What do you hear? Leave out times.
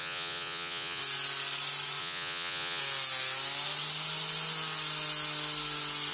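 Electric angle grinder with a cloth buffing pad running continuously while polishing a chrome motorcycle exhaust muffler, a steady motor whine over a hiss of cloth on metal.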